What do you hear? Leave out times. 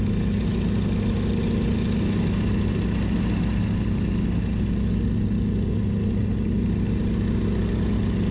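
PT-17 Stearman biplane's Continental R-670 seven-cylinder radial engine running steadily at cruise power, with wind rush in the open cockpit. It is a loud, even drone that does not change.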